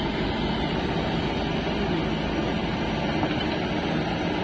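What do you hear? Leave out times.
JCB 3DX backhoe loader's diesel engine running steadily while its arm digs and scoops wet mud.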